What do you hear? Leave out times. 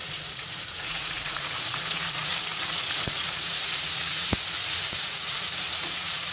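Ginger-garlic paste sizzling in hot oil with fried onions in a metal kadai while being stirred with a wooden spatula.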